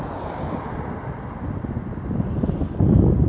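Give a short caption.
Wind rumbling on the microphone of a camera on a moving bicycle, mixed with road traffic.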